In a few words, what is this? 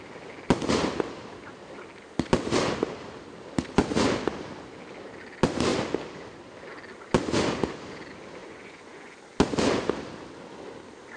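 firework cake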